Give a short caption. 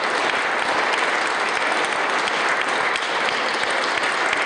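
Audience applauding steadily, without a break.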